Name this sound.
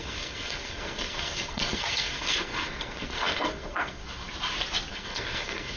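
pipe fitting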